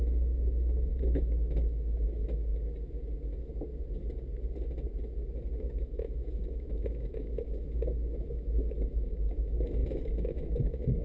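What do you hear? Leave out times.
Mercedes-Benz G500's V8 running at low speed as the vehicle crawls over a rough forest track: a steady deep rumble that swells a few times, with scattered sharp knocks and clicks.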